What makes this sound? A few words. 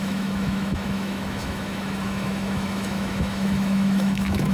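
car tailgate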